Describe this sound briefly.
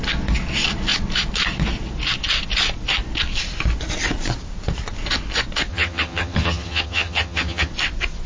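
Rapid dabbing and rubbing of ink onto the edges of a paper tag, many quick scuffing strokes in runs with brief pauses, darkening the edges to give the tag an aged look.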